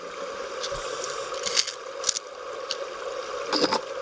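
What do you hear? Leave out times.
Steady rushing water noise with a constant hum, heard in a large aquarium tank.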